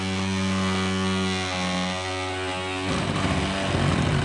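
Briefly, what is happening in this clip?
Oscillating multi-tool cutting through plastic cable trunking: a loud, continuous buzz that changes pitch a few times as the blade works, with the trunking vibrating hard against it.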